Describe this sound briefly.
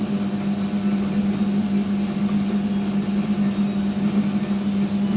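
Electric potter's wheel motor running with a steady hum while a tall clay vase is shaped on it.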